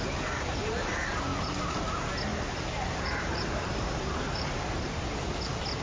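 Crows cawing every second or two over steady outdoor background noise, with short high chirps in between.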